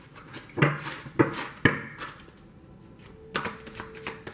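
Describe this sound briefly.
A deck of tarot cards being shuffled by hand: a long run of quick papery clicks, with several louder taps as the deck is knocked or cut against the table.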